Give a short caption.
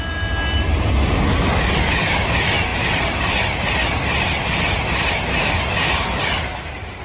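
British passenger trains passing through a station at speed and sounding their horns, in short clips cut one after another.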